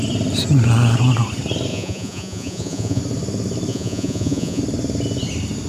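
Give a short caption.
Outdoor ambience: insects chirping in short repeated bursts over a steady low rumble.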